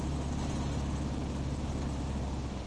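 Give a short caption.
Light aircraft piston engine running with a loud, steady low drone.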